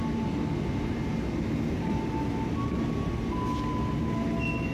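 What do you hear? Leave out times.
Passenger coaches of a departing express train rolling along the platform track, a steady rumble with wheels clicking over rail joints now and then.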